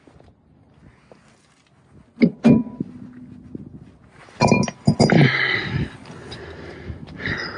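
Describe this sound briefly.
Cordless rotary hammer in hammer-only mode, its chisel bit hammering rapidly against a seized rear brake drum to drive it off the hub.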